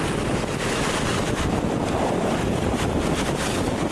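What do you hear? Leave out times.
Wind buffeting the microphone over surf washing against the shoreline rocks, a loud, steady rush of noise.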